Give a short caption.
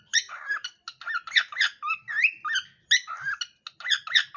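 Cockatiel chattering and chirping.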